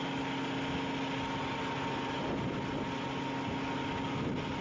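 Excavator diesel engine idling steadily while it holds a large pipe on its sling, with an even hum at a constant pitch.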